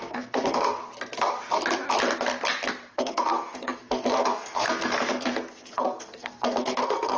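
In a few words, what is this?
stacking cups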